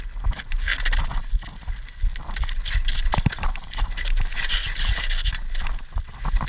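Mountain bike riding fast down a dirt forest trail: tyres rolling over the dirt, with frequent knocks and rattles from the bike over the bumps and a steady low rumble throughout.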